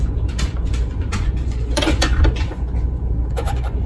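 Pieces of rock-tumbled glass clicking and scraping against each other and a tabletop as they are picked up and set down: a scatter of light clicks, the loudest about two seconds in.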